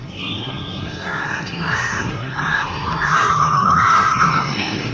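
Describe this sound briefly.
Birds calling.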